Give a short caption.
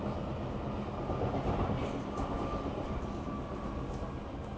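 Stockholm metro train running, heard from inside the carriage: a steady rumble and hum of wheels and motors on the rails.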